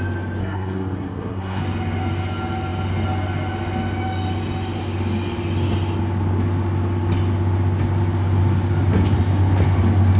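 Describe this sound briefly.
Vintage diesel railmotor approaching on a curve, its engine droning steadily and growing louder.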